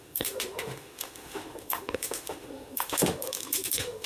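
Sharp plastic clicks of a LEGO model's shooters being fired by hand: single clicks about half a second in and around two seconds, then several in quick succession near the end.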